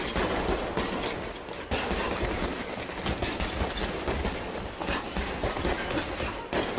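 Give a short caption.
Unbroken flurry of gloved punches striking a TKO heavy bag, the rapid impacts running together into a continuous clatter.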